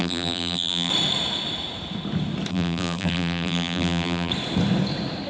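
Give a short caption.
Badminton doubles rally: sharp racket strikes on the shuttlecock at uneven intervals, with shoes squeaking and feet thudding on a wooden court. It echoes in a large hall.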